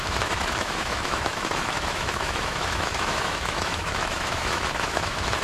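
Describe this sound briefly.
Steady rain falling on a tent's fabric, heard from inside the tent.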